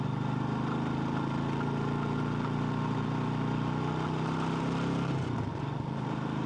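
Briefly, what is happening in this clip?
Kawasaki KLR650's single-cylinder four-stroke engine running steadily while riding on a gravel road.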